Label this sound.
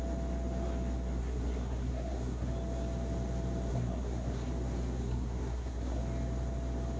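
jet aircraft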